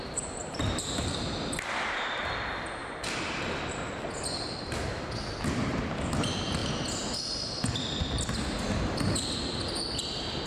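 Live basketball play on an indoor court: the ball bouncing on the floor at irregular intervals, mixed with short high-pitched squeaks of sneakers on the court.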